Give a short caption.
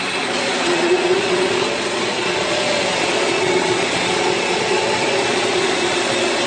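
Sanyo SC-A7AX 1200 W bagged upright vacuum cleaner running continuously while it is pushed back and forth over carpet, its brush roll driven by a new belt. A steady motor whine with a faint hiss, its pitch wavering slightly.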